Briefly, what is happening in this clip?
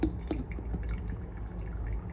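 Brewed coffee dripping from a paper-filter pour-over dripper into the server below.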